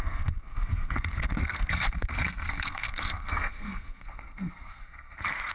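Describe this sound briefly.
Mountain bike ridden down a rough dirt trail: a steady rumble of wind and tyres on the helmet-mounted camera's microphone, with the bike rattling and clattering over roots and rocks.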